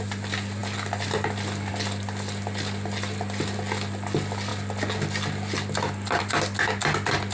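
Wire whisk beating eggless-or-egg sponge-cake batter in a bowl, as the freshly sifted flour is mixed into the wet ingredients. It gives soft quick taps at first, then from about five and a half seconds in louder, rhythmic strokes, about three or four a second. A steady low hum runs underneath.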